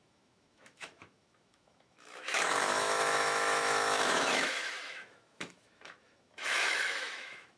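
Bosch RH432VCQ SDS-plus rotary hammer drill in rotary-hammer mode, punching a 1/4-inch pilot hole into a concrete floor. It runs in one loud, steady burst of about two seconds that then tails off, and a shorter, quieter burst near the end, with a few knocks in between.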